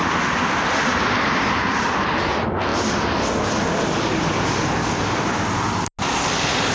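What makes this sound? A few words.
traffic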